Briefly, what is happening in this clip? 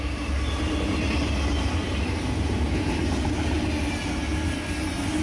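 Diesel locomotives of a freight train passing close with a heavy engine rumble and the horn sounding.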